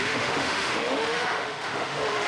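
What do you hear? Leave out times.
Rally car engine at high revs, its pitch climbing and falling with throttle and gear changes.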